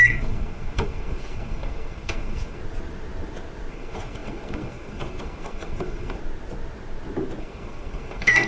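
Samsung MS28F303TAS microwave oven's control panel beeps once as a button is pressed, then light clicks follow as its control dial is turned to set the time. Near the end it beeps again and the oven starts cooking, running with a steady hum.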